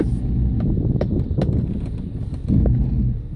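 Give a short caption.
Off-road vehicle's engine idling, a steady low rumble, with a few faint clicks now and then.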